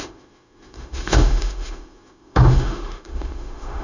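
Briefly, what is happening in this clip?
Trading cards being handled and sorted by hand: a couple of light clicks and rustles.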